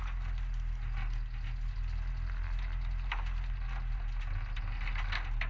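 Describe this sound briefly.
A boat's motor running steadily as the boat forces its way through dense reeds and willow brush, with stems and branches cracking, snapping and scraping along the hull.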